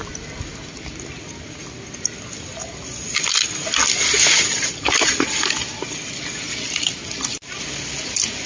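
A rabbit and a baby macaque biting and chewing fresh green leaves. The crunching and tearing comes in a few short clusters, the loudest about three seconds in.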